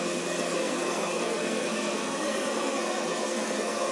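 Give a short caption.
Hydraulic plate shearing machine's pump motor running steadily, a hum with a whine over a hiss.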